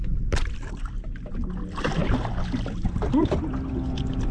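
Water sloshing against the side of a flats boat as a spotted seatrout is released by hand, over wind rumbling on the microphone. It is loudest in the first second, with a sharp knock about half a second in, then settles to a lower steady rumble with brief faint voices.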